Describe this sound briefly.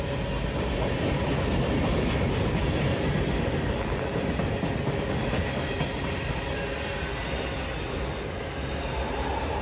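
Mixed freight cars of a manifest train rolling past close by: a steady heavy rumble of steel wheels on rail, with clickety-clack of wheel sets over rail joints and at times a wheel squeal.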